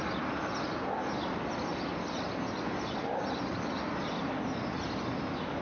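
A dog barks twice in the distance, about half a second in and again a little past halfway, over a steady low outdoor rumble.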